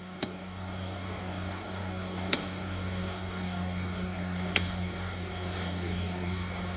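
Crawler tractor's diesel engine running steadily as a low, even drone, with three sharp clicks about two seconds apart.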